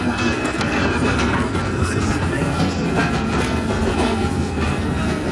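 Shopping cart rolling, its wheels and wire frame rattling steadily on a hard store floor.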